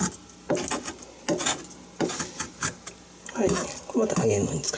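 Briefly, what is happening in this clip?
Kitchen knife sawing and scraping through a cutlassfish along its bones on a plastic cutting board, with frequent small taps and clicks of the blade.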